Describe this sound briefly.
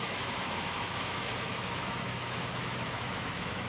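Case IH 1056 XL tractor's six-cylinder diesel running under steady load while pulling and driving a John Deere 360 trailed combine harvester as it threshes, with a steady high whine over the engine.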